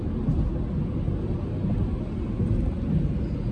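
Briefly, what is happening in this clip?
Road noise inside a moving car's cabin: a steady low rumble of tyres and engine at highway speed, with a few short sharp knocks.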